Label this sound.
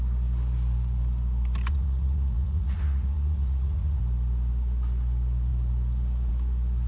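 hum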